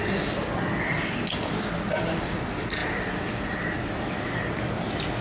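Fingers mixing rice and curry on a steel plate: soft squishing, with a few sharp clicks spread through the first half.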